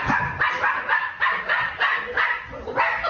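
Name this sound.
puppy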